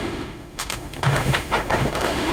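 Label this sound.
screwdriver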